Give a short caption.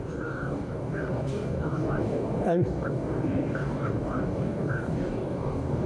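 Steady background noise, with a man giving two short replies, one of them 'aywa' (yes), into a mobile phone as he listens to a caller.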